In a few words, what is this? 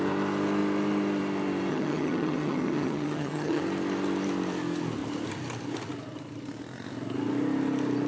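ATV engine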